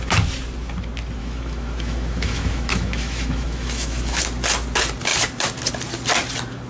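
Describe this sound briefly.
Tarot cards being drawn from a deck and laid down on a cloth-covered table, making irregular light clicks and taps.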